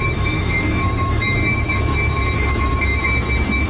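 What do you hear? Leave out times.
Heber Valley Railroad diesel locomotive and passenger coach passing close by.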